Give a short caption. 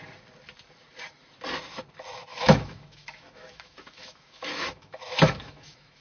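A wooden knife-testing rig being worked by hand under a weight disc: rubbing and sliding of wood and steel.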